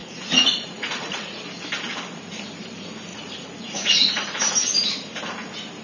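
Cat eating from a plate: irregular short wet chewing and smacking clicks, with a busier cluster about three and a half to four and a half seconds in.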